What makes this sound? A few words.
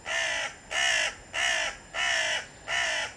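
crow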